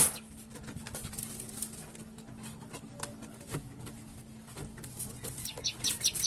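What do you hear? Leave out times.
Light clicks and scrapes of wire and chain-link mesh being handled against a concrete block wall.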